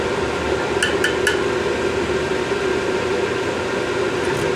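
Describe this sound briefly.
A small metal pick scraping and ticking against a removed EGR valve, working built-up carbon out of its ports, over a steady background hum.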